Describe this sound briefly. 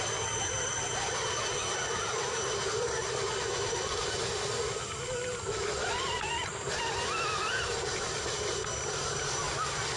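Radio-controlled scale trucks' electric motors and gearboxes whining steadily as the trucks crawl through the mud.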